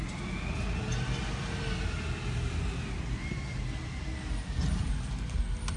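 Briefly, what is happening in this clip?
Compressed-natural-gas automated side-loader garbage truck pulling away from the curb.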